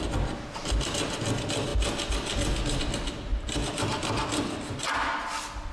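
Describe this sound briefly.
A hand scraper worked in quick, rhythmic strokes over old paint and filler on a car chassis, with a few dull knocks of the tool, uncovering a stamped body number.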